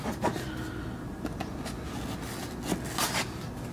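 A white cardboard phone box being handled: a few light clicks and scrapes, spread out, as a knife slits its seal tabs and the box is tipped open.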